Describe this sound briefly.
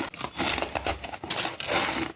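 Biting and chewing a lump of purple crushed ice: dense crunching and crackling of the ice crystals breaking between the teeth.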